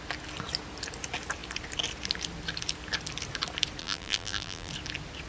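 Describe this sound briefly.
A blue tortoiseshell cat chewing a boneless raw chicken thigh.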